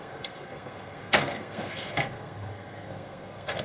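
Clicks and a brief scrape from circuit boards being handled in the Altair 8800b's bus card cage: a loud click with a short rustle about a third of the way in, another click a second later, and a quick double click near the end.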